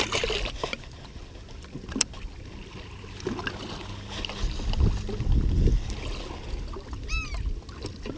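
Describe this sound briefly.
Wind rumbling on the camera microphone and water lapping against a bass boat's hull.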